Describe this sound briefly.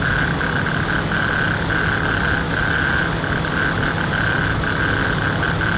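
WLtoys V303 Seeker quadcopter's motors and propellers in flight, picked up by the camera on board: a loud, steady high whine over a low hum.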